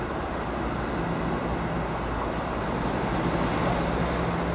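DB Class 440.2 (Alstom Coradia Continental) electric multiple unit running slowly toward the listener through the points. A steady low hum sets in about a second in, and the sound grows gradually louder as the train nears.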